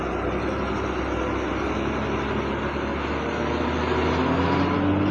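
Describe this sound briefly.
Diesel engine of a loaded multi-axle Tata lorry pulling slowly past. Its note climbs under throttle.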